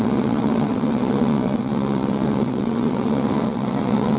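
Cabin sound of a Class 153 diesel railcar on the move: its underfloor Cummins diesel engine gives a steady drone over rumbling wheels and track.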